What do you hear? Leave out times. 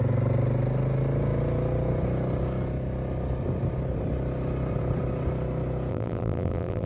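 Polaris ATV engine running under way.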